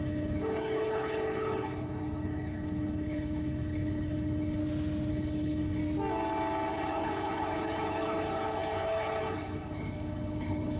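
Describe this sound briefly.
CSX diesel locomotives pulling a freight train and accelerating, their engine rumble rising slowly in pitch.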